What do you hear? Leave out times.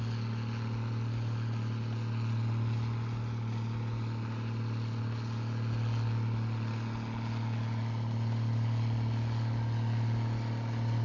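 Case International 1455 tractor's diesel engine running hard and steady under full load while pulling a weight sledge, its drone holding one pitch and growing gradually louder as the tractor comes closer.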